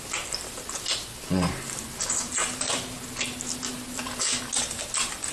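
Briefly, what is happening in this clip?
A person chewing fried food, onion ring, close to the microphone: irregular crackly clicks and wet mouth sounds.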